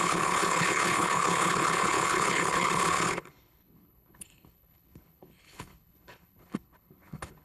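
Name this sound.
air compressor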